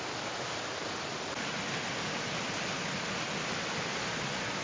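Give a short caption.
Creek water rushing steadily over small rock cascades, a continuous even roar of falling water.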